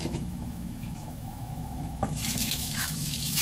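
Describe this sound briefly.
Foam hearts being tipped from a plastic cup onto slime and worked into it, making faint crinkling and crackling with many small clicks.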